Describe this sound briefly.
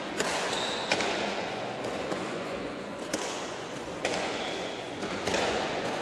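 Bare-hand Basque pelota rally.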